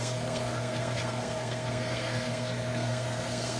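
Cooling water trickling out of a glass CO2 laser tube through its hose, draining back into the water cooler, over a steady low hum.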